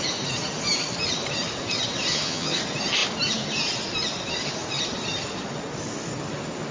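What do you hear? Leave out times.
Outdoor forest ambience: a steady hiss.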